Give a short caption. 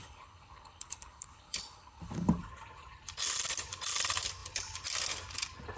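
Hand ratchet clicking in short runs as 10 mm nuts on a glow plug module are worked loose.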